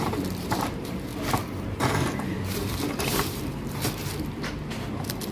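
Plastic bubble wrap crinkling and crackling in short, irregular clicks as hands and multimeter test leads move over it.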